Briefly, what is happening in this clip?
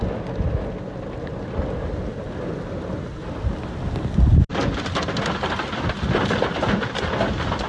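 Hailstorm: hail and heavy rain pelting the ground in a dense, crackling clatter.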